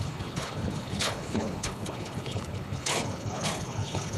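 A bangka's small engine idling with a steady low rumble, a few sharp knocks over it.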